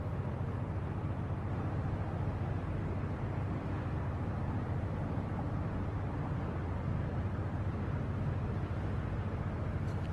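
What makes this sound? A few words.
vehicle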